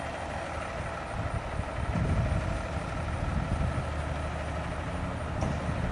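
Diesel engine of a Pierce Enforcer fire engine running at a low, steady idle as the truck creeps forward, with the rumble swelling slightly about two seconds in.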